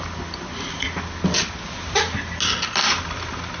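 A few faint, scattered clicks and taps from small metal extruder parts being handled, over a low steady hum.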